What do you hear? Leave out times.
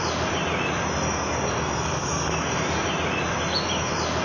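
Steady insect chorus over a constant hiss.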